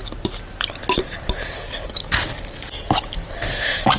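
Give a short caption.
Close-up mouth sounds of a person eating creamy instant noodles and enoki mushrooms: steady chewing with many short wet clicks and smacks, and a few longer slurps of noodles.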